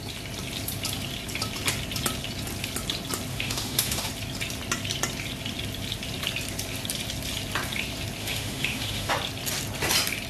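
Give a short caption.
Boiled whole lentils being tipped from a metal colander into a steel pot of macaroni and rice: a scattered patter of small clicks and scrapes over a steady low hum.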